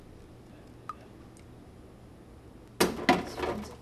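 A refrigerator door is pulled open with a sudden clatter about three seconds in. Before that there is only a low steady hum.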